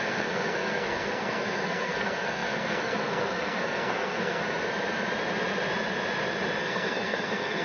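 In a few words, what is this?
leaf blower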